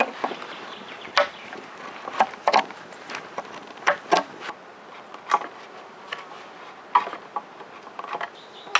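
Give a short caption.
A knife blade chopping and cutting notches into a green branch for a ladder.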